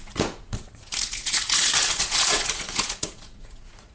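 Hands handling and sliding through a stack of trading cards, with crinkling and rustling that is loudest through the middle. A few sharp clicks come near the start.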